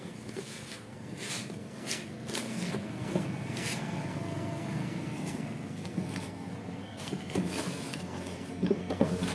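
Wooden rolling pin rolling and pressing over a slab of puffed rice bound with jaggery, the grains crunching and crackling in short sharp bits every second or so, loudest near the end. A steady low mechanical hum runs underneath.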